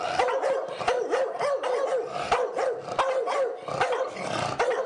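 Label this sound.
dog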